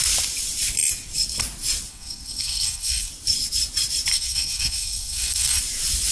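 Soft ASMR rubbing and scratching close on the microphone, a faint scratchy hiss with small ticks, meant to imitate stimulation of the head. There is a sharper tap about half a second in and a click about a second in.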